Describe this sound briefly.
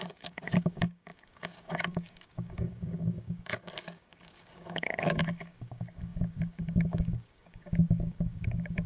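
Underwater sound picked up by a GoPro in its waterproof housing beneath lake ice: many irregular muffled clicks and knocks over a low hum that comes and goes.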